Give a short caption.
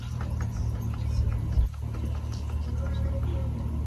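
Indistinct distant voices over a steady low rumble.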